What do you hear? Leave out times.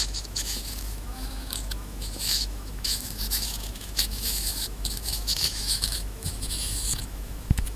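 Soft scratching and rubbing on a hidden object held close to the microphone, in a series of short hissy strokes.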